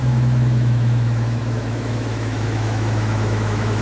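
Old step-van ice cream truck's engine idling steadily, just after being started.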